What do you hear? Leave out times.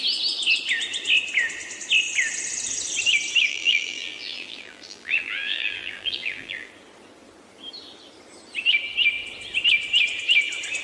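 Small birds chirping and twittering, several at once, in busy spells of quick high chirps.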